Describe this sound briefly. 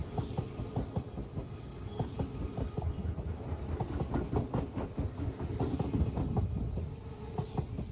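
Odakyu Line electric commuter train passing close by, its wheels clacking rhythmically over the rail joints.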